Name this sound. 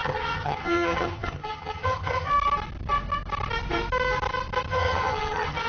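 bus horn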